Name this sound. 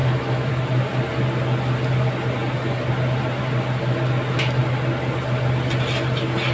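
simmering sauce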